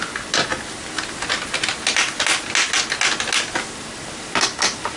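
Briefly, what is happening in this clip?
Irregular clicks and ticks of a small precision screwdriver turning screws out of a laptop's plastic underside.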